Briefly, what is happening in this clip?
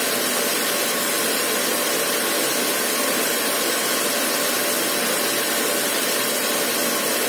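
Water spraying from the nozzles of a model automated car-wash station onto a toy car inside a clear plastic enclosure, with its pump running steadily.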